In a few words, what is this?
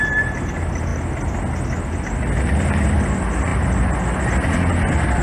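truck engine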